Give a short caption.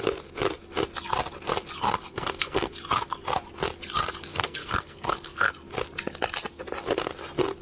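Thin sheet of clear ice being bitten and chewed close to the microphone: a fast, continuous run of crisp crunches and crackles.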